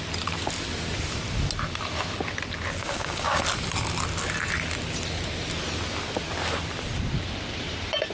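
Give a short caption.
Small camping frying pan and utensil clinking and scraping as a fried egg is slid out of the pan onto a slice of bread.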